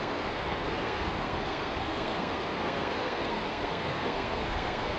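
Heavy rain falling steadily on pavement and puddles, a dense even hiss, with a brief low rumble near the end.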